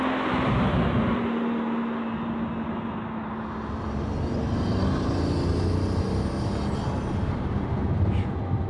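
Pagani Huayra's twin-turbo V12 running as the car drives past, loudest about half a second in. The engine note then rises in pitch as the car accelerates away.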